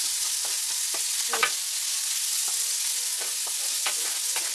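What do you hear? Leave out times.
Chopped onions, bell peppers and ginger frying in curry-powder oil in a nonstick pan, a steady sizzle, while a wooden spoon stirs them, scraping and knocking against the pan now and then.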